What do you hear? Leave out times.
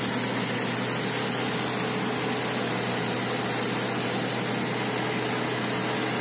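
Mahindra 585 tractor's diesel engine running steadily at working speed, driving a Pammi thresher, mixed with the threshing machine's continuous noise.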